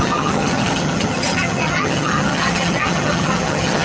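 Steady engine and road noise of a bus on the move, heard from inside its passenger cabin, with faint chatter from passengers.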